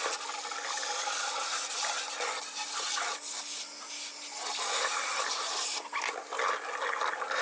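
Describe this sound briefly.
Kitchen sink sprayer running cold water into a stainless steel sink, spraying onto a wet wig as it is rinsed and squeezed.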